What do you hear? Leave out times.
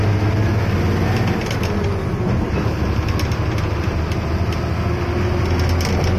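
Diesel engine of an Ashok Leyland 12-wheeler truck heard from inside the cab while driving: a steady low drone whose pitch drifts up and down a little.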